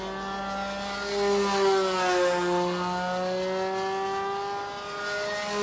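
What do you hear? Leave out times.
Small model aircraft engine of a control-line scale F4B biplane running at steady full power as the model flies its circles.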